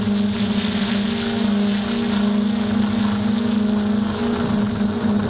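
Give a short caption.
DJI F450 quadcopter's electric motors and propellers, heard close up from a camera mounted on its frame.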